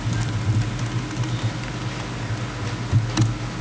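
Light keystrokes on a laptop keyboard with a clearer key tap near the end, over a steady low hum.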